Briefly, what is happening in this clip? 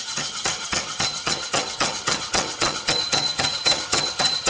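Power hammer running steadily.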